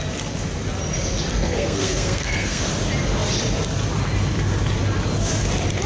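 Busy supermarket background noise: a steady low rumble and hum with faint voices of other shoppers.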